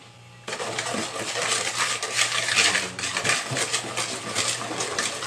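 Wire whisk beating runny cake batter in a plastic bowl: a fast, continuous clatter of the wires clicking and scraping against the bowl. It starts about half a second in, after a brief pause.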